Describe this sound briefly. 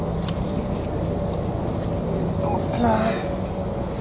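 Steady low hum of distant road traffic.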